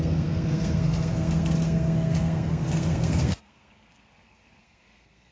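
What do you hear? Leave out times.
Car driving, its engine and road noise steady and loud as heard from inside the cabin. The noise comes in two long stretches.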